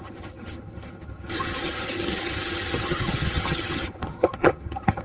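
Bathroom sink faucet running into the basin for a couple of seconds, starting and stopping abruptly, followed by two sharp knocks near the end.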